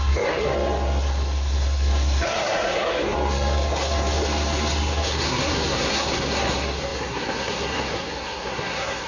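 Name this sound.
train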